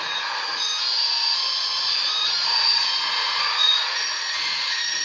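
Handheld portable radio hissing with static, with brief faint whistling tones coming and going.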